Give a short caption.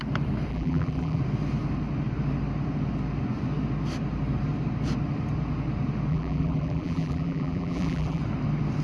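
Cabin noise aboard a Boeing 777-200 on the ground: a steady low hum and rumble from the engines and air-conditioning, with a few faint clicks.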